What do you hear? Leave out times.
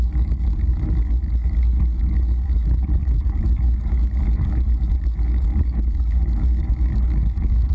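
Steady loud low rumble of wind buffeting and trail vibration on a camera riding along with a mountain bike at speed down a dirt singletrack.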